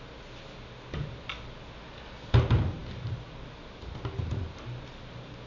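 Changing-room locker being handled: a few knocks and clicks from its door and its key lock, with the loudest knock about two and a half seconds in.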